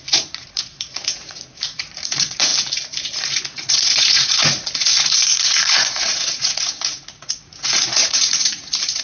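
Pokémon Ancient Origins booster pack's foil wrapper crinkling and rustling as hands work at it, a pack that is hard to open. Soft, scattered crinkles at first, louder and denser from about three and a half seconds in.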